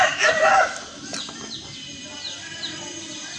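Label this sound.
baby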